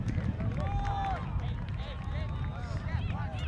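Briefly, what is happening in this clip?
Indistinct voices of many people calling and talking across a soccer field, none clear enough to make out, over a steady low rumble of wind on the microphone.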